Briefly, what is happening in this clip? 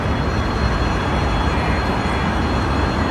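Steady outdoor background noise: an even low rumble with a faint steady high tone above it, and no train passing.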